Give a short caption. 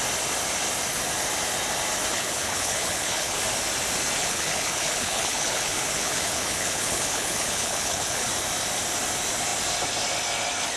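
DeWalt 12-inch compound miter saw running and cutting slowly through a board of ipe, a very hard, dense tropical hardwood.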